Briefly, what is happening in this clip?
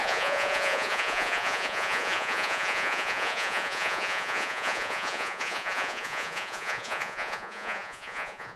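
Club audience applauding.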